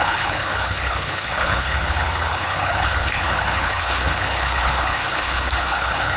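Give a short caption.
Land Rover Discovery TD5's five-cylinder turbodiesel running at low revs as the truck crawls slowly forward, a steady low drone.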